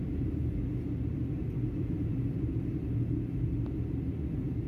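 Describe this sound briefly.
Steady low rumble inside the cabin of a Boeing 737 MAX 9 on descent: the noise of engines and airflow heard from a window seat over the wing.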